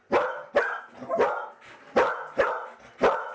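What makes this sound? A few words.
dog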